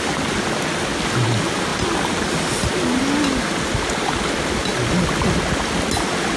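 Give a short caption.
Shallow stream running over rocks: a steady rushing hiss, with a few sharp clicks on top.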